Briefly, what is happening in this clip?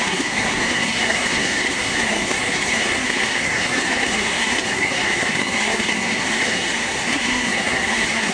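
Small vintage tractor engine running steadily under load as it tows a loader wagon through mown grass, with the wagon's pickup and conveyor floor running.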